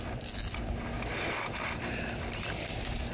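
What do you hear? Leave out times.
Scattered clicks, ticks and scrapes of fishing tackle being handled while a landing net on a long pole is worked in the water to net a hooked channel catfish, with a few brief rustling bursts of movement.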